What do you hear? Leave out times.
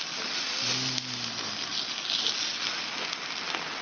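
Pork belly (samgyeopsal) sizzling steadily on a hot griddle pan as raw strips are laid on it and moved with chopsticks.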